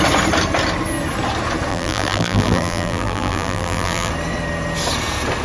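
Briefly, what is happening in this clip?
Automated side-loader garbage truck with a McNeilus body, its diesel engine running as it pulls up to the curb, with air brake hisses and sharp clanks from the body and lift gear.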